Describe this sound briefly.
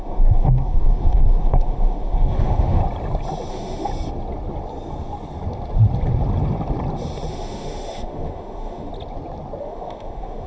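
Scuba diver breathing through a regulator underwater.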